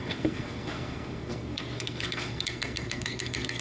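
Light, sharp clicking from hand work at an engine: one click, then a quick run of about a dozen clicks near the end, over a faint steady hum.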